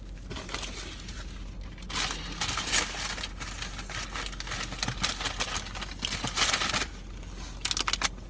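Paper napkin being crumpled and rustled in irregular bursts for several seconds, followed by a few short sharp clicks near the end.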